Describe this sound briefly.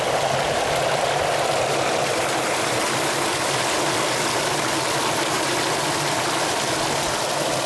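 Water rushing and splashing steadily through a small Archimedes screw turbine, with a steady mechanical hum from the screw and the induction generator it turns.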